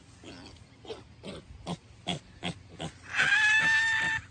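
A young pig being held gives a run of short grunts, about two a second, then a loud, steady, high squeal lasting about a second.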